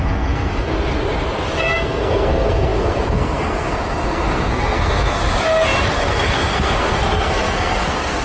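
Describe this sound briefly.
Pilatus PC-12 single turboprop engine running steadily as the aircraft rolls along the runway, heavy low rumble of wind on the microphone.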